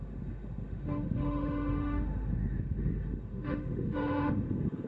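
Electric locomotive's horn sounding as the train approaches at speed: a short toot then a longer blast, given twice, over the low rumble of the running train.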